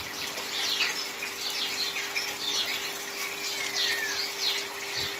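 Small birds chirping, with many short high chirps and one longer falling whistled note about four seconds in, over a steady faint hum.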